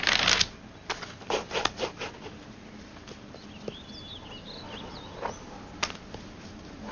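A loud burst of noise lasting under a second, then a few shorter ones, followed by faint high chirps and a single click.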